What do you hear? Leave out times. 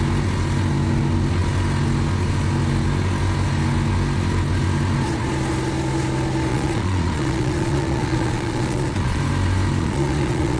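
Small petrol engine running steadily.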